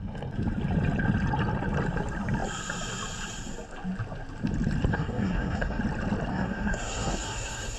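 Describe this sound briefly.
Underwater camera audio: knocks and scrapes as the camera housing bumps against the diver's mesh catch bag and kelp, over a low hum.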